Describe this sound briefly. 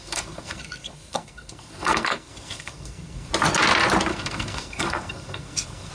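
Strong wind buffeting the microphone as a low rumble.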